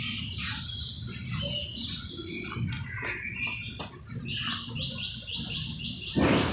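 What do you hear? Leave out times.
Small birds chirping repeatedly.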